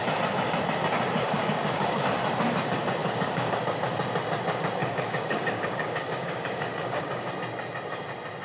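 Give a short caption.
Freight train of tank wagons hauled by an EF210 electric locomotive running past.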